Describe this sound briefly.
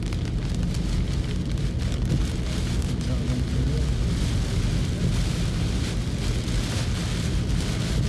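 Heavy rain hitting a moving car's roof and windshield, heard from inside the cabin over a low road rumble.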